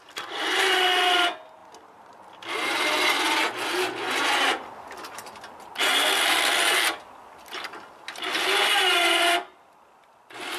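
Electric winch motors of a homemade powered exoskeleton whirring in six bursts of about one to two seconds each, as they drive the legs one step at a time.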